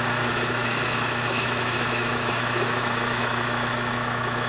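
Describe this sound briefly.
A small 6-inch metal lathe running with a steady motor hum while a cutting tool takes a light cut on a spinning brass clock barrel.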